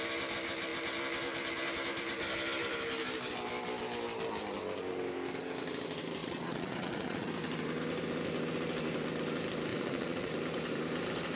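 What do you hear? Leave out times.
1000cc Arctic Cat engine in a hill-climb motorcycle running on a test run with a mercury-filled balancer fitted to its crankshaft to cure severe vibration.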